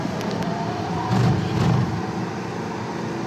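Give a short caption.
Seat Leon 1.4 FR's turbocharged four-cylinder petrol engine and tyre and road noise heard from inside the cabin as the car is driven hard on track.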